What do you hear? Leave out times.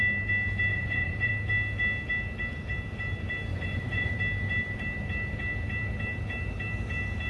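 Metra commuter train standing at the platform with its power running: a steady low rumble under a steady high-pitched whine.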